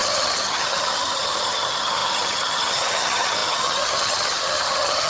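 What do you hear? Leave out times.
The electric motor and drivetrain of a WLToys 144001 RC buggy whining loudly as it drives over asphalt, the pitch wavering up and down with the throttle, over tyre and road noise.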